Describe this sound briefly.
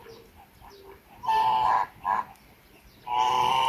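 Waterfowl honking.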